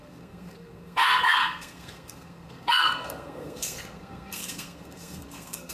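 White Pomeranian puppy barking: two quick barks a little over a second in, then a third about a second and a half later.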